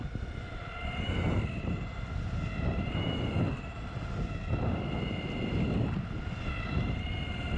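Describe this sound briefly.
Onsra Black Carve belt-drive electric skateboard under way: the motors whine steadily in several high tones that drift a little in pitch with speed, over wind and wheel rumble that swells and dips.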